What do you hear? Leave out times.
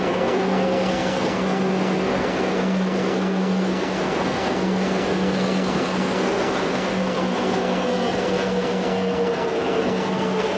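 Metro de Madrid Line 10 train running through the station: a steady loud hum and rumble, with a motor whine that slowly glides in pitch.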